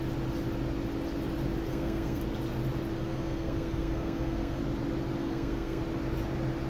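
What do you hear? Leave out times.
A small electric motor humming steadily at an even level, with no change in pitch or loudness.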